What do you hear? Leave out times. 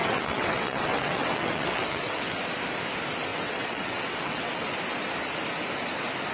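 Heavy rain pouring down on the road and parked cars.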